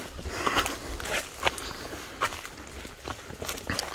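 Footsteps on a loose rocky path: stones crunching and clicking underfoot in a handful of quiet, irregularly spaced steps.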